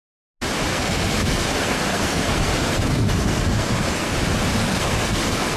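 Steady rush of waterfalls pouring into rocky stream pools, starting abruptly about half a second in, with wind buffeting the microphone in low gusts.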